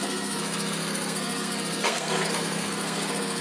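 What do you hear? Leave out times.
Gasoline kinetic log splitter's small engine running steadily.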